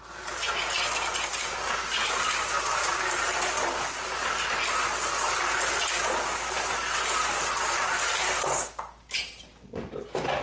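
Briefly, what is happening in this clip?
Small Aurora slot car running laps of a plastic oval track, its tiny electric motor whirring.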